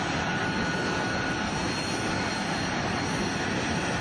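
F-35B Lightning II's F135 turbofan running on the ground at a steady idle: a continuous rush of jet noise with high, steady whine tones over it.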